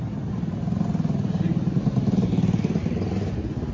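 An engine idling nearby, a steady low-pitched running sound with no change in speed.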